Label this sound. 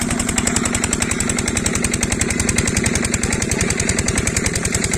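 diesel engine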